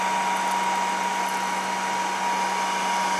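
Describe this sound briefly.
Electric heat gun running steadily with a constant whine over its blowing air, warming a vinyl sticker to soften its adhesive.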